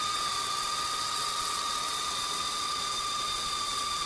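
FPV freestyle quadcopter's motors and propellers whining at a steady pitch under even throttle, with a constant rush of noise beneath.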